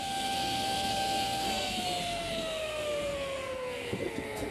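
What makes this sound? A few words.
table saw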